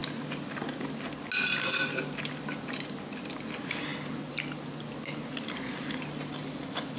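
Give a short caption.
Close-miked chewing of curried rice and vegetables, broken by several sharp clinks and scrapes of cutlery on the plate.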